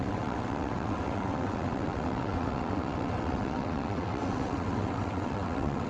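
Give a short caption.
Putzmeister truck-mounted concrete boom pump running while its hydraulic boom is folded down: a loud, steady mechanical noise that holds unchanged throughout.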